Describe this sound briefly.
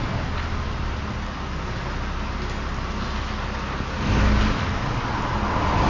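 A vehicle driving on the road.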